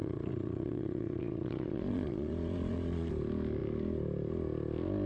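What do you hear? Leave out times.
Engine of a 2007 Honda TRX450ER quad, a single-cylinder four-stroke, running steadily under load through sand.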